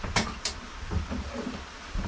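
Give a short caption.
Wooden wedges being knocked loose and pulled out from a freshly glued cabin-side repair: a series of sharp wooden knocks and clatters.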